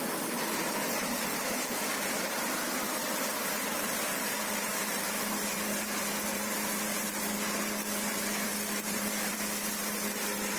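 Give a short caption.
John Deere 5075 tractor's diesel engine running steadily under load, pulling a PTO-driven Happy Seeder whose rotor whirs as it chops through straw stubble. A steady drone.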